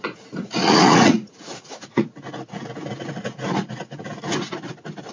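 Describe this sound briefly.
A hand chisel scraping and paring wood out of a groove in a laminated board, in many short, irregular strokes.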